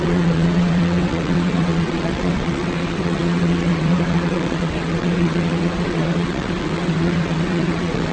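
Inside a 2023 Kawasaki R211A subway car running at speed: steady wheel-on-rail noise with a steady low electric hum from the train.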